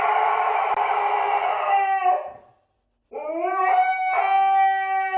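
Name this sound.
dog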